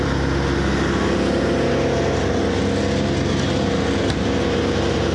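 Vermeer BC1000 brush chipper running steadily at a constant speed, with no wood being fed through it.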